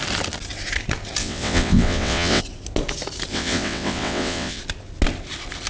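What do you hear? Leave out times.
Hands crumbling and squeezing chunks of green-dyed reformed gym chalk into powder: a continuous dry crunching and crackling, broken by frequent irregular sharp snaps as harder pieces break.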